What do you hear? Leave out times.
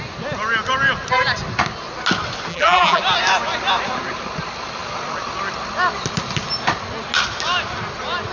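Soccer players shouting calls across the field, with several sharp thuds of the ball being kicked on the turf.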